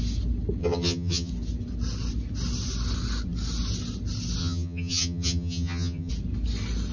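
HB graphite pencil scratching on paper in a series of short sketching strokes, retracing a circle's outline, over a steady low hum.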